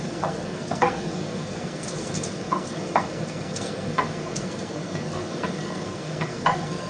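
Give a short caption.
Wooden spatula scraping and knocking in a frying pan as a thick fried tomato-and-pepper sauce is scraped out into a clay pot of broth: irregular sharp clicks and scrapes over a steady sizzling hiss.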